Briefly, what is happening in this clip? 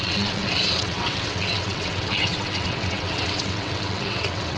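Thick sugar syrup boiling and crackling in a kadhai while a steel spoon stirs it. The syrup is near three-thread consistency.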